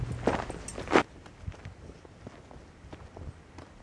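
Footsteps on dry, gravelly desert dirt close to the microphone: two loud crunches in the first second or so, then fainter scattered steps.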